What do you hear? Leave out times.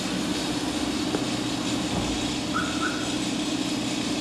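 Steady background noise: a constant low hum under an even hiss, with no distinct events.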